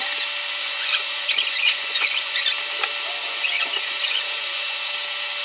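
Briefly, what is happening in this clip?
Small metal hand tools from the bike's toolkit clinking and rattling as they are picked up and handled, in several short spells.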